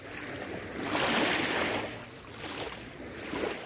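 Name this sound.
waves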